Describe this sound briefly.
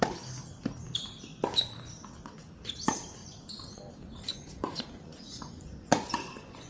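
Tennis rally on an outdoor hard court.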